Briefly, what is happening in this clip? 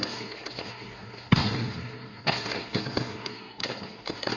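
Volleyball being hit and bouncing on an indoor sports-hall floor: about four sharp thumps.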